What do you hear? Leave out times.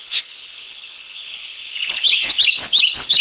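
A small songbird chirping and trilling quietly in several separate phrases of quick repeated notes, with short pauses between them.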